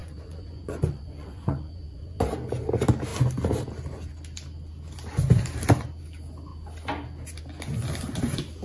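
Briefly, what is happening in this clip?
Cardboard boxes being handled: scraping and rustling in irregular bursts, with a few sharp knocks.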